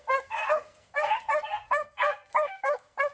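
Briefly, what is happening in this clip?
Beagles baying on a rabbit's scent trail: a rapid, continuous run of short, overlapping yelping barks.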